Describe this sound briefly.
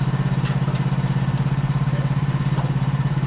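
A small portable sawmill engine idling: a steady low hum with a fast, even pulse. A few faint sharp clicks sound over it.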